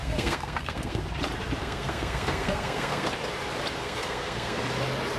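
Early Ford Bronco crawling slowly over rock, its engine running low under a steady crunching and crackling of tyres grinding over rock and grit.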